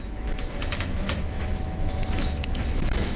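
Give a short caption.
Heuliez GX 327 city bus idling while stationary.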